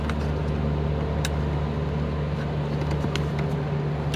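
Steady low mechanical hum, with a few faint small clicks of a plastic wiring connector being worked at by hand.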